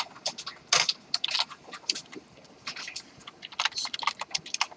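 Typing on a computer keyboard: scattered keystrokes, thinning out around the middle, then a quicker run of keys near the end.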